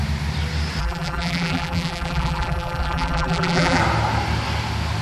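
Steady low hum with outdoor background noise, a little louder around three and a half seconds in.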